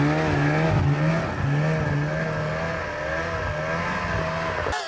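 Snowmobile engine running close by, its pitch wavering up and down with the throttle. About five seconds in the sound cuts to a thinner, fainter engine whine.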